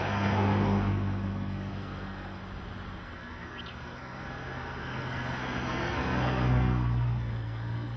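Engine noise with a steady low hum that swells and fades twice, about a second in and again near the end. The hum's pitch shifts slightly in between. A brief faint chirp sounds about four seconds in.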